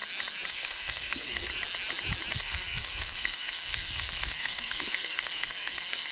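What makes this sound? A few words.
fly reel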